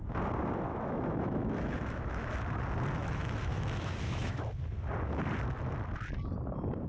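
Wind rushing over the action camera's microphone in flight on a tandem paraglider: loud, starting about half a second in, dropping briefly twice and falling away near the end.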